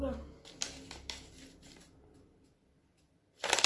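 A few faint clicks and a near-silent pause, then about three and a half seconds in a sudden loud run of rustling and clicking as food packaging is handled.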